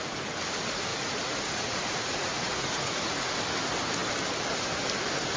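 Steady rain falling at night, an even hiss of rain with no let-up.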